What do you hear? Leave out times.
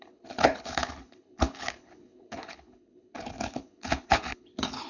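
Chef's knife chopping a slice of dried bread into croutons on a wooden cutting board.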